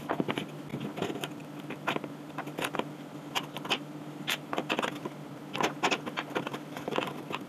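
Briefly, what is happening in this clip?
Irregular clicks and taps of a cordless drill's plastic housing parts and its motor and gearbox unit being handled and set down on a glass tabletop during disassembly.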